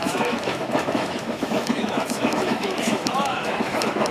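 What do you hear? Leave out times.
Running noise of a train carriage in motion: a steady rumble with wheels clicking over the rail joints.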